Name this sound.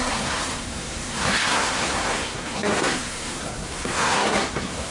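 footsteps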